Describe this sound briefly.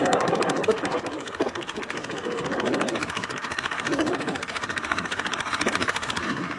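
Two-wheel walking tractor's single-cylinder diesel engine chugging under load, pulling a trailer of rice sacks through mud.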